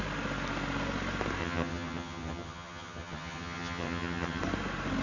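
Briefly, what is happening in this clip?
Diesel engine of a backhoe loader running under load as it lifts a bucket of earth.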